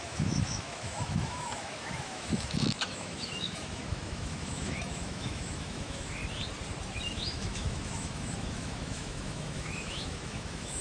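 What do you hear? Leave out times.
Rural outdoor ambience: birds chirping briefly now and then over a faint steady insect hum.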